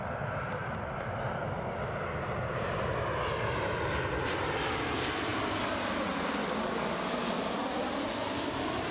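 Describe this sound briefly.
Boeing 737 jetliner on final approach passing low overhead with its gear down.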